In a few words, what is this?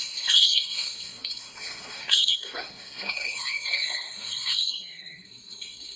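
lorikeet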